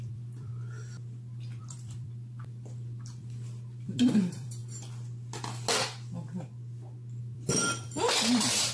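A few short, throaty non-word vocal sounds, the loudest and longest near the end, with a sharp click about five and a half seconds in, over a steady low hum.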